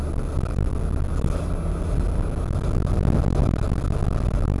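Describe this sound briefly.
A car's engine and tyres heard from inside the cabin through a dashcam's built-in microphone: a steady low rumble as the car drives along.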